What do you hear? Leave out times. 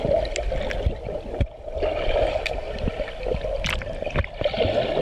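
Muffled rushing, gurgling and bubbling of pool water heard underwater, from a swimmer's kicks and strokes, with scattered sharp knocks.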